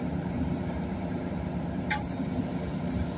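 A steady low mechanical hum, with a single short metallic clink about two seconds in, as a long metal bar is worked against the hoisted engine.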